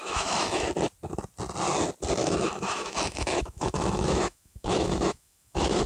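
Fingertips rubbing and scratching the foam windscreen of a lavalier microphone, right on the mic, giving scratchy rustling strokes. They run almost continuously at first, then become separate short strokes with brief pauses in the second half.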